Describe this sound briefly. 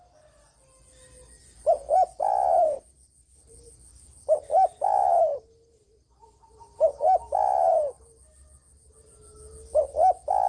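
Spotted dove cooing.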